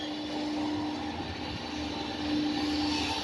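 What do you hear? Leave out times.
Steady mechanical rumble of a running vehicle.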